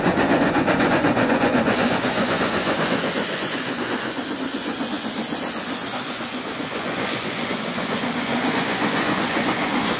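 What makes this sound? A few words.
steam train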